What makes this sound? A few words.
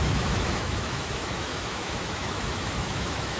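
thunderstorm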